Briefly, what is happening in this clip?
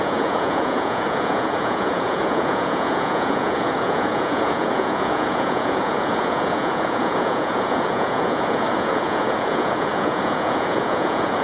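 Mountain torrent rushing and cascading over rocks and small falls, a loud, steady roar of water with no pauses.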